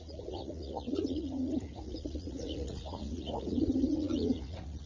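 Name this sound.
pigeon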